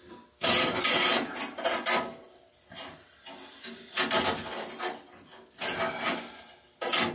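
Hands working on a Dunlap bandsaw's upper wheel and new blade: scraping and rubbing in a few short bursts, with sharp metal clicks at the start, just under two seconds in, and near the end.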